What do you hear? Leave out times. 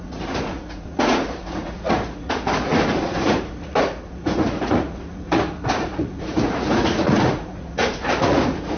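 Someone handling and rummaging through objects, heard as scattered knocks, clicks and rustles.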